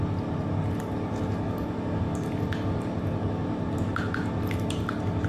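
Egg yolk and water being stirred together for an egg wash: soft wet squishing over a low steady hum, with a few light, irregular clicks of the utensil against the bowl in the second half.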